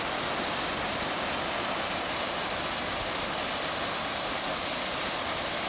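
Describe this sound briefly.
Snowmelt-swollen mountain creek rushing down granite cascades: a loud, steady rush of white water at high spring runoff.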